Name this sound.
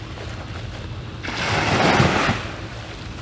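waves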